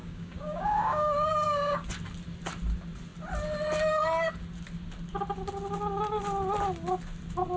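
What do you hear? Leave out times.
Backyard chickens clucking and calling, a string of short calls and several longer drawn-out ones.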